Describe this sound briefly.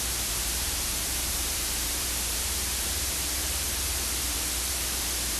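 Steady hiss of static with a faint low hum underneath, unchanging throughout; no distinct sounds stand out from it.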